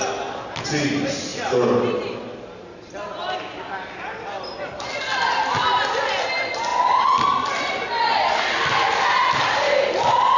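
Voices calling out in an echoing gymnasium during a basketball game, with a basketball bouncing on the hardwood floor. The voices grow louder about halfway through.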